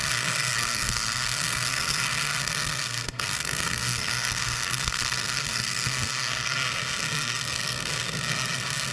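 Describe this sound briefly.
Electric arc welding on a steel trailer frame: the steady hiss of the arc as a weld bead is laid to fix a reinforcing gusset on a cracked, bent jack beam. The arc breaks off briefly a few times.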